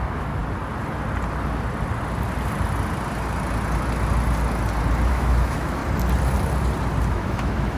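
Steady street traffic noise, a low rumble that swells a little about four to five seconds in.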